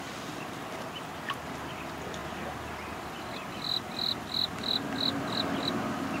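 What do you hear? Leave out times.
Insect chirping.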